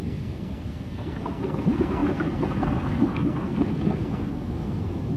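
Steady low underwater rumble with scattered light crackles about two to four seconds in.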